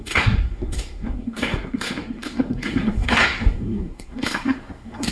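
Socket ratchet on a 10 mm socket being worked in short, irregular strokes, each swing giving a brief burst of clicks, as a bolt is drawn tight.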